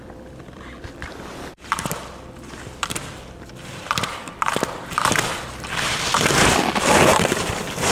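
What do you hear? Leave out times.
Ski edges scraping and chattering on hard-packed snow as a slalom skier gets back up and skis through the gates.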